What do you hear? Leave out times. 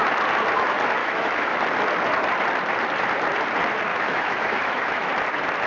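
Audience applause.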